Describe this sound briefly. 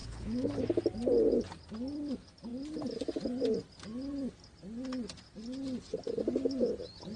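A flock of domestic pigeons cooing continuously.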